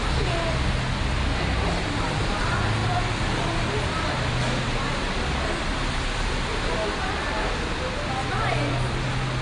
Löhrrondell, Bus Station, Koblenz, Deutschland - Löhrrondell 8
Binaural recording of the square. Eight of several recordings to describe the square acoustically. People on the phone or talking, waiting for the bus on a friday afternoon .
Koblenz, Germany, 19 May